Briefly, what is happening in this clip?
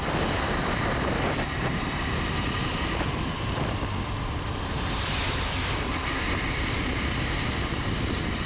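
Steady wind rush over the microphone while riding, with the Honda Twister 250's single-cylinder engine running underneath.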